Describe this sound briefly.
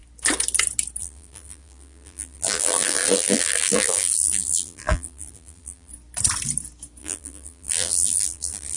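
Water pouring from a plastic jug into the soil of a potted houseplant.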